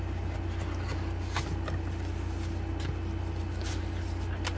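Paper banknotes and a plastic binder envelope being handled, giving a few faint rustles and taps over a steady low background hum.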